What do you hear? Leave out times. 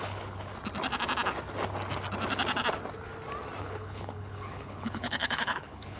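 Goats bleating over and over.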